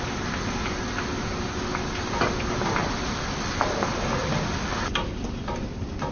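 Diced onion sizzling in hot oil in a nonstick pan, with a few light clicks of a wooden spatula and a wire skimmer against the pan. The sizzle drops away sharply about five seconds in.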